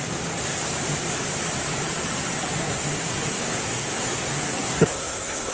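Shallow mountain stream running over rocks, a steady rushing of water. A single short knock about five seconds in.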